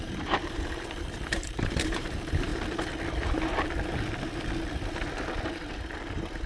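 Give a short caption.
Scott Genius mountain bike rolling fast down a dirt singletrack: tyre and wind noise with a steady buzz, and scattered sharp clicks and rattles of the chain and bike over bumps and roots.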